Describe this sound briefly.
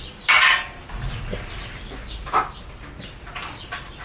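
Hands kneading soft dough in a plastic bowl, with a few sharp knocks against the bowl.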